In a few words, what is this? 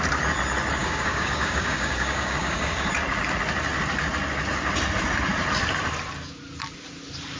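boat motor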